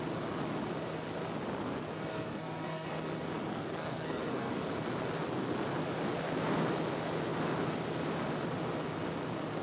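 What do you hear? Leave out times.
Small propeller aircraft's engine droning steadily in flight, heard from on board, under a broad rushing noise of air.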